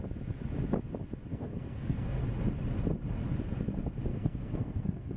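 Steady rumble of a 2011 Chevy Malibu's tyres on a dirt and gravel road, with wind noise, heard from inside the moving car.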